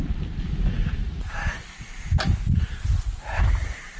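A few soft footsteps and knocks on the ground in front of the tent, the clearest about two and a half seconds in, over a faint low rumble.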